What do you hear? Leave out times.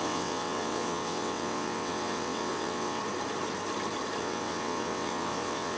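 Hoover Optima OPH714D washing machine in its pre-wash.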